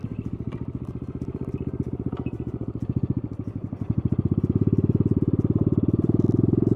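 Honda Monkey Z50J's small single-cylinder four-stroke engine running with a rapid, even pulse. It grows louder about four seconds in as the engine is opened up, with a short break in the sound near the end.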